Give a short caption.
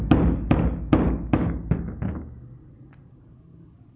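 A hand hammer striking a metal die held upright by hand, driving it down from above.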